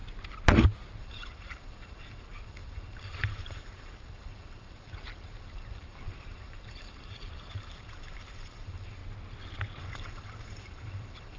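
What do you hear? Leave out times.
Kayak paddling: irregular splashes and drips of the paddle blades in the water over a low rumble.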